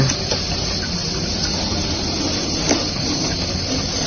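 Kitchen knife cutting down through the rind of a golden melon, quiet apart from one sharp crack about three seconds in; the fruit is fairly crunchy. Steady high chirring of insects underneath.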